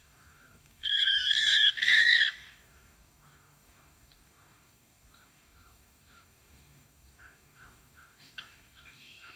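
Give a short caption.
Alpaca screaming in distress while being chased by a dominant herd-mate.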